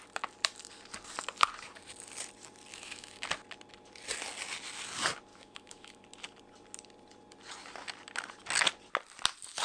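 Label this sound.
plastic wrapper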